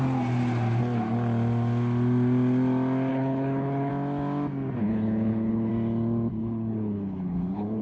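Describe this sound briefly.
BMW E36 sedan being driven hard through slides: its engine revs climb and fall again and again as the throttle is worked.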